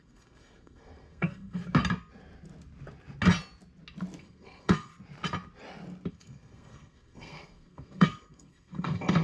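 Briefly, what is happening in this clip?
Steel tire irons and a mount/demount bar clanking and scraping against a steel tractor wheel rim on a manual tire changer, as the stiff bead of a new tractor tire is levered over the rim. The strikes are irregular, with a few louder clanks among many lighter knocks.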